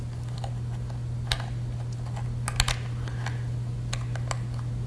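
Small plastic clicks and taps from the battery cover of an Amprobe TH-1 humidity meter being turned and pressed against the housing while its off-center tabs are lined up. A few sharper clicks come near the middle, over a steady low hum.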